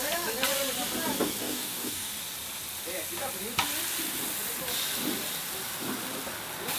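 Corn tortillas and meat sizzling steadily on a hot taco griddle, with a few light taps as the tortillas are laid down.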